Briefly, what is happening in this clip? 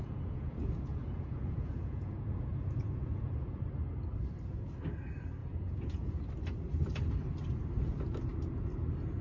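Lorry's diesel engine running, heard from inside the cab as it drives, with a low drone and road hiss.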